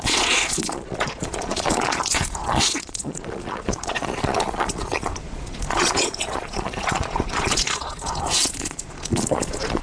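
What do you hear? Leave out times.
A person slurping and chewing saucy stir-fried instant noodles close to the microphone: wet sucking and smacking in quick, irregular bursts.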